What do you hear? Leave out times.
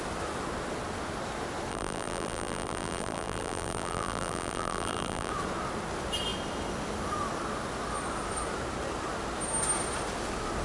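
A steady, even background rumble.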